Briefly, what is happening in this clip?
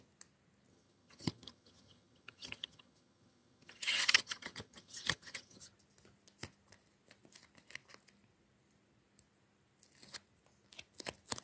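Paper being torn and handled: three louder spells of quick tearing and crinkling strokes, with light rustles and taps in between.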